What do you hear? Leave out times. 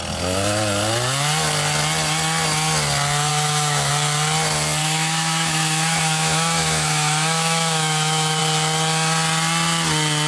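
Poulan Pro 5020 chainsaw's 50cc two-stroke engine revving up to full throttle and holding there as the 20-inch bar cuts through an oak log, its pitch shifting slightly under load.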